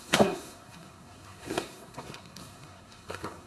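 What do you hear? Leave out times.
Food-handling noises: a few short rustles and knocks.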